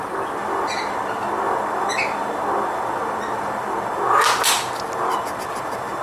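Australian magpies playing: two faint short calls about one and two seconds in, then two sharp, harsh squawks in quick succession about four and a half seconds in, followed by a quick run of light ticks.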